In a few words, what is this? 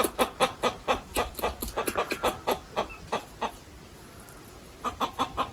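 chicken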